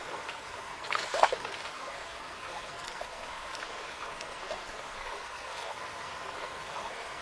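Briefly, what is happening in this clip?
River water running steadily over riffles, a continuous rushing wash.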